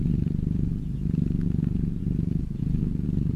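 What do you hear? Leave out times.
Cat purring: a steady, deep, muffled rumble that rises and falls slightly with its breathing.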